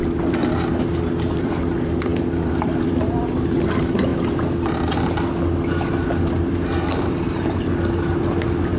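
Steady hum of a boat's engine, an even drone with a few low tones held throughout, with scattered faint clicks over it.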